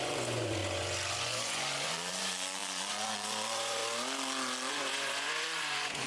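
Engine of a Suzuki off-road buggy revving hard under load as it climbs a steep bank, its pitch repeatedly dipping and climbing.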